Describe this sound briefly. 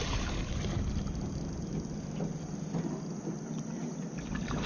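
Water splashing beside a small boat's hull as a hooked bull shark pup thrashes at the surface, over wind rumbling on the microphone.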